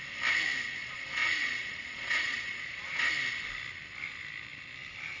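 Motocross bike engine at idle, its throttle blipped four times about once a second, each rev rising sharply and dropping back.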